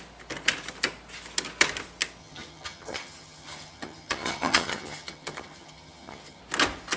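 Irregular plastic clicks and knocks of ink cartridges being pushed down into an Epson WorkForce Pro WF-3820's cartridge holder, snapping as they lock into place.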